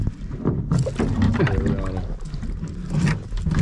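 Water splashing and sloshing beside a canoe as a hooked bass thrashes at the surface while being landed, with scattered sharp knocks and clicks and a brief voice sound midway.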